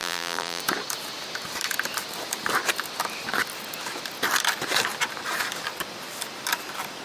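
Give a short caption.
Irregular clicks, taps and knocks with a few short rustles, like hands handling objects, over a steady faint background hiss.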